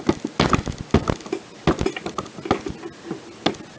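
Handling noise as the camera is picked up and moved: an irregular run of about ten sharp clicks and knocks, the loudest about half a second and two seconds in.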